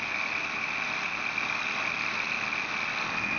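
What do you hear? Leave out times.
WARCO lathe running with an end mill in the chuck, milling a block held on a vertical milling slide.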